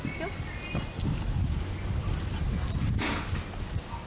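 Footsteps on an asphalt street as a person and a dog set off walking at heel, with wind rumbling on the microphone.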